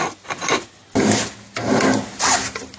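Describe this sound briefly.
Threaded metal cover being screwed by hand into a lathe headstock housing.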